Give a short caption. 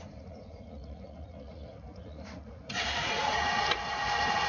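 Metal lathe running with a steady whine while an M40x1.5 thread is screw-cut.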